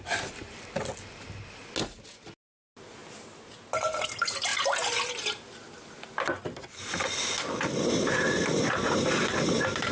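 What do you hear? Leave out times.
Hands handling fish in water and on a wooden cutting board, with scattered taps and rubbing.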